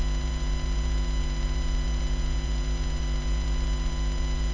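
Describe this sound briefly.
A steady electrical hum made of many fixed tones, low and high, that does not change. No handling sounds stand out above it.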